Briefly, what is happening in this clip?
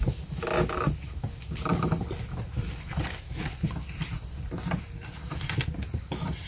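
Shar-pei puppies moving about on a rubber mat and wooden boards: soft pattering, scuffling and small knocks.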